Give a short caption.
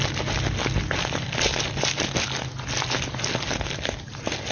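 Goats and lambs eating dry grass up close: a dense, irregular crunching and rustling as they pull at and chew the hay.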